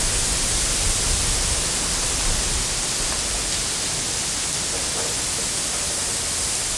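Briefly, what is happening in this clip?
Garden hose spraying water steadily onto a crushed-gravel paver base, moistening the gravel so it compacts better when tamped.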